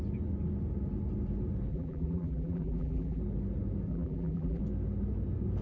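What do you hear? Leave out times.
Airliner jet engines at takeoff power heard from inside the cabin over the wing: a loud, steady rumble with runway noise.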